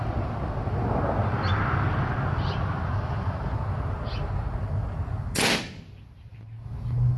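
Custom .45 calibre big-bore dump-valve air rifle firing a single shot about five and a half seconds in: one sharp crack that dies away within a fraction of a second, from a chamber charged to about 1,200 psi. Before it, a steady low hiss.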